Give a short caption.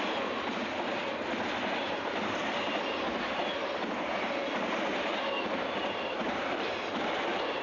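Intermodal freight train's container well cars and trailer flatcars rolling past close by. Steady, loud wheel-on-rail noise with faint repeated clicks as the wheels pass.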